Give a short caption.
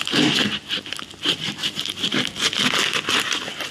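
A parcel being cut and torn open by hand: layers of plastic wrap and newspaper packing crinkling and ripping in irregular bursts.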